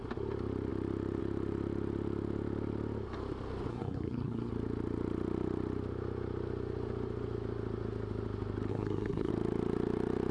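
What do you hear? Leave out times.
BMW R1200GS boxer-twin engine running while riding, its pitch rising and falling with the throttle. There are several brief dips in the engine note along the way.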